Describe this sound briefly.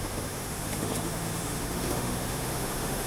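A car driving along a road, heard from inside the cabin: steady engine and tyre noise.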